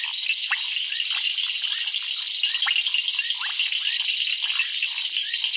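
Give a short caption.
A dense night chorus of many frogs calling at once: a steady mass of rapid, high clicking and chirping, shot through with many short downward-sliding calls.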